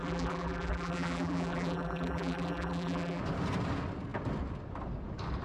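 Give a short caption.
Metal scaffold parts sliding down a long sheet-metal chute, a continuous clattering rattle with many small knocks.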